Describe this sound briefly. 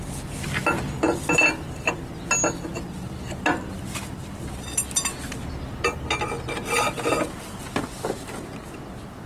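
Steel clinks and clanks of a truck's on-board lug wrench, a box socket and its long tubular bar, being handled and fitted onto a rear-wheel lug nut. There are a dozen or so sharp ringing knocks at uneven intervals.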